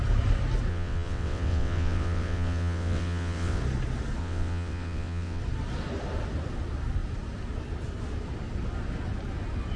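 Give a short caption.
City street traffic ambience: a steady low engine hum from vehicles close by, over a constant wash of street noise.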